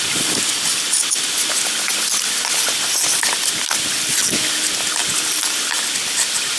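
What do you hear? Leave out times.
Sandstone slabs being set by hand, clicking and scraping against each other in scattered, irregular small taps.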